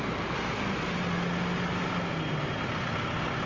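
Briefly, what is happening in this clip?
Diesel locomotives idling with a road fuel tanker truck's engine running beside them.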